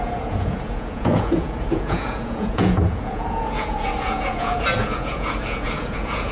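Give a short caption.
Kitchen utensils knocking and clinking against a pot and dishes: a few sharp knocks.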